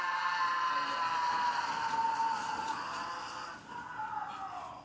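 A man's long, unbroken yell as a Taser's current runs through him, held for about five seconds with its pitch slowly falling, then fading out near the end.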